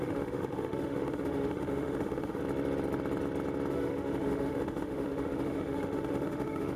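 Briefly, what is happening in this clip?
1971 Mercury 20 hp Thunderbolt two-stroke outboard motor running steadily on a test stand, fed by a hose on the lower unit.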